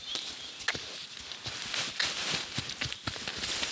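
A saddled horse's hooves stepping on arena sand as it moves off into a trot on the lunge line, with a few sharp clicks, the loudest about two seconds in.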